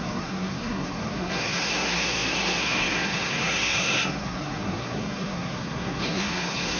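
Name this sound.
bench buffer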